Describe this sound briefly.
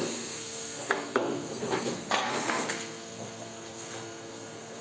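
Irregular knocking and clattering as a molded plastic side skirt is handled and seated in a metal cutting jig and its clamps and cutting tool are fitted, in several bursts, over a steady low hum.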